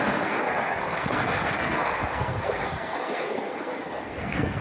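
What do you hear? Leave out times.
Ocean waves washing on a rocky shore, a steady rushing noise, with wind on the microphone.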